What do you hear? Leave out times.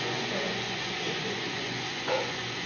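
Food processor running steadily, its blade chopping dried coconut and walnuts into coarse crumbs; the noise eases slightly as it runs.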